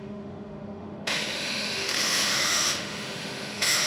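Angle grinder grinding down the 6010 stringer (root) bead on a steel pipe weld. The wheel bites into the metal about a second in, eases off about three seconds in, and bites again near the end.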